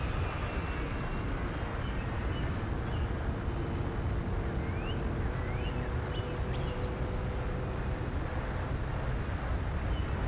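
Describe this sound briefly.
Steady low rush of airflow over the onboard camera of an electric RC Mustang in flight, with a faint steady hum underneath and a few short rising chirps.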